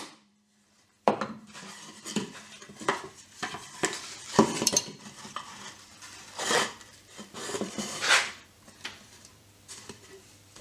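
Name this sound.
mallet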